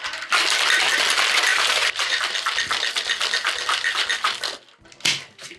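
Ice rattling inside a metal Boston shaker as a cocktail is shaken hard for about four seconds, then stopping. One short knock follows near the end.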